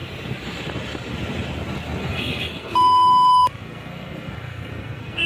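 Steady motorcycle riding noise in traffic: engine and wind rumble. About two and a half seconds in, a loud censor bleep cuts in, a single steady beep tone lasting under a second.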